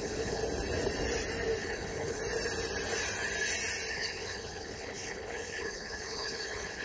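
Freight train of tank cars and covered hoppers rolling past close by: a steady high hiss of steel wheels running on the rails.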